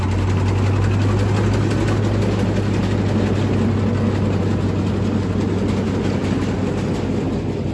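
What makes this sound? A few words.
tractor engine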